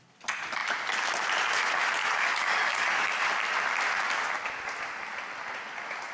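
Audience applauding. The clapping breaks out about half a second in and slowly dies down towards the end.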